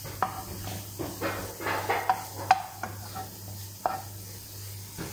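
A wooden spoon scraping and knocking against a nonstick frying pan in irregular strokes as chopped onions are stirred, over a light sizzle of the onions frying in a little oil.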